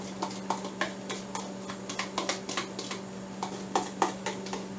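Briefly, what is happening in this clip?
Light, irregular clicks and scrapes of a spoon against a small plastic prep cup as ketchup is scraped out into a glass mixing bowl. A steady electrical hum runs underneath.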